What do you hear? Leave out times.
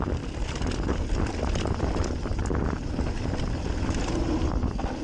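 Radon Swoop 170 mountain bike riding fast down a dirt forest trail: tyres rumbling over the ground, with frequent rattles and clacks from the bike over bumps.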